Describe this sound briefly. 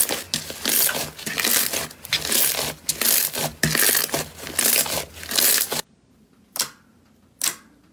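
Hands squishing and stretching slime, several slimes in turn.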